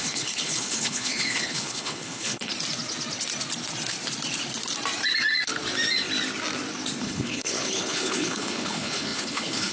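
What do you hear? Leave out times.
Irregular crackling and ticking from a charcoal fire under a spit-roasted whole pig.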